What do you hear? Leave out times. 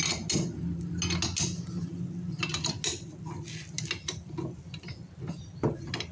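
Socket wrench turning the nut of a homemade piston-pin puller, with irregular small metal clicks and ticks as it slowly draws a piston pin, seized from running out of oil, out of a Yamaha Mio scooter piston.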